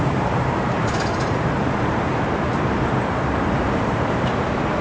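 Steady traffic and roadway noise, an even rumbling hiss with no break.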